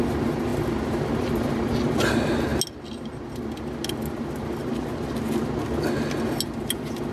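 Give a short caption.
Light metallic clinks and taps of hand tools and fittings as a hose clamp is worked in a diesel engine bay, over a steady mechanical hum.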